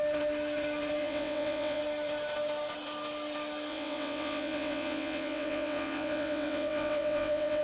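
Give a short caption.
CNC router spindle running steadily with a high, even whine as its bit carves patterns into a wooden door panel.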